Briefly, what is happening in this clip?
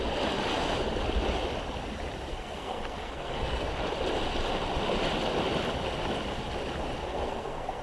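Water rushing and splashing along the wooden hull of a Mirror dinghy sailing through choppy sea, swelling and easing with the waves, over a low rumble of wind on the microphone.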